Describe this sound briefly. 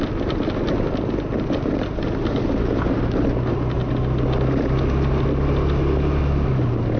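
Yamaha Fascino scooter under way, its single-cylinder engine running with its note rising and falling as the throttle changes, with wind noise on the microphone.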